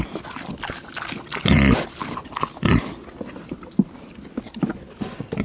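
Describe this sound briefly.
Mangalica pigs grunting at the pen rail while chewing watermelon rind: irregular short grunts.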